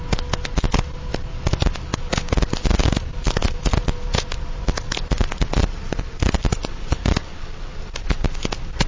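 Heavy rain striking a vehicle's windshield and roof: a dense, irregular run of sharp taps of drops hitting, over a faint steady hum.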